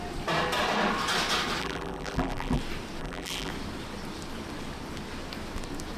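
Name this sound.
dishes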